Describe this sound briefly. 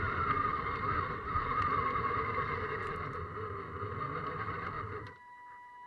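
Electric motor and gearbox of a scale RC crawler, heard from a camera mounted on the truck, whining and rising and falling in pitch with the throttle as it crawls over rough ground, with scattered knocks and scrapes.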